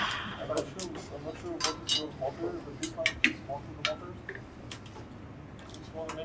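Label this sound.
Allen key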